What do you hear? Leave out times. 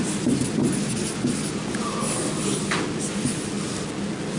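Dry-erase marker writing on a whiteboard: a run of short, quick strokes and taps as single letters (T and F) are written down a column, one after another.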